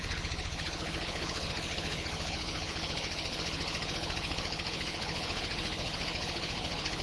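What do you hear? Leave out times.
Log band saw running steadily, its blade sawing lengthwise through a teak slab, with a low motor hum under the cutting noise.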